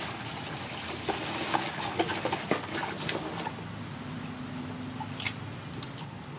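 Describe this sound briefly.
A tiny kitten eating rice from a plastic bowl.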